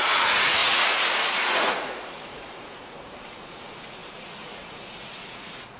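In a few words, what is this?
firework rocket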